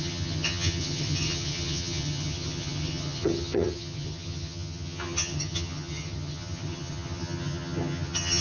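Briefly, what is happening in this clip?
Mushrooms and canned sweet corn going into a hot grill pan with salmon, sizzling, with a fork and metal tongs clinking and scraping against a glass bowl and the pan many times.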